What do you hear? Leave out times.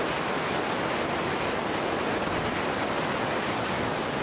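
Wind rushing over the microphone of a camera riding on a moving motorcycle, mixed with road noise.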